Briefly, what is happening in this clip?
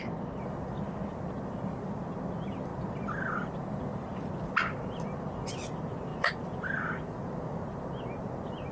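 Wild turkey clucking.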